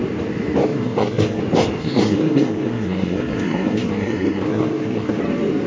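Passenger train running at speed, heard from inside a carriage: a steady low rumble of wheels on rails, with a quick run of clacks over rail joints between about a half and two and a half seconds in.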